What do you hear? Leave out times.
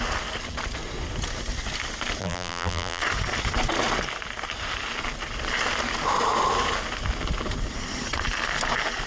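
Devinci Spartan carbon mountain bike descending a rocky dirt trail at speed: tyres crunching over stones and dirt, with constant rattling and knocks from the bike as it hits rocks and roots.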